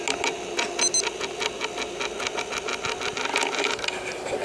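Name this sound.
camera zoom motor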